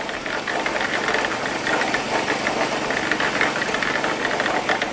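Drum concrete mixer driven by a small engine, running steadily.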